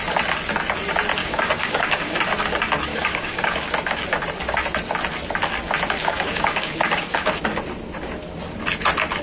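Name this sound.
stirring stick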